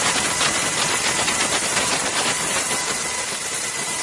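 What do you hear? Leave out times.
Steady aircraft engine noise with a steady high whine.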